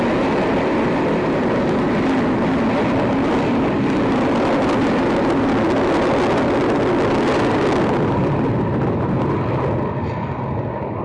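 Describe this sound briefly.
An aircraft departing under full power.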